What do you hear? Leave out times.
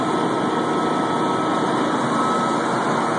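Helicopter in flight: a loud, steady engine and rotor drone heard from inside the cabin, with a constant high whine over it.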